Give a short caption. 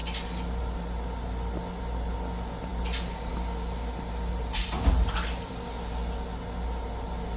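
Toilet in an M7 railcar restroom flushing.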